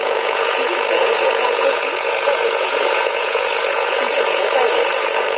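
Icom IC-718 receiver playing AM shortwave in the 41-metre broadcast band through its speaker while the dial is tuned: a steady wash of static and hiss, with faint fragments of broadcast voices coming through. The reception is rather noisy.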